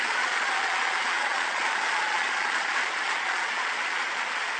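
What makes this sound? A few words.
applause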